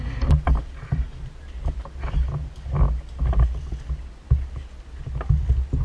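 Handling noise from a rifle-mounted action camera as the player moves: low rumbling with repeated knocks and rustles of gear and clothing.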